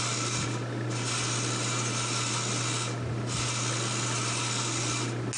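1984 Casablanca Panama ceiling fan running, with a steady low motor hum under a soft rasping rush of air. Near the end a sharp click sounds, and the hum stops right after it.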